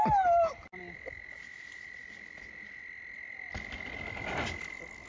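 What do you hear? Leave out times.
Mountain bike on dirt jumps.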